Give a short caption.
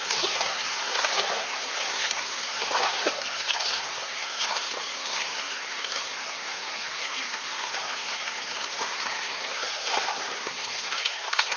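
Candle ice, lake ice broken into loose columnar crystals during the spring melt, washed against the shore by gentle waves. The pieces chime and tinkle as they strike each other, a constant scatter of small clinks over a steady wash of water.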